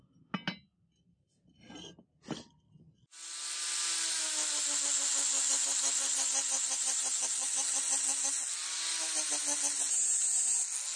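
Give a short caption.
Angle grinder grinding the edge bevel of a rusted steel sword blade: a steady motor whine with a grinding hiss, the pitch dipping as the disc bears down.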